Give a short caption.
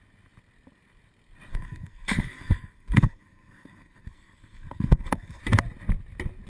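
BMX bike ridden around a concrete skatepark.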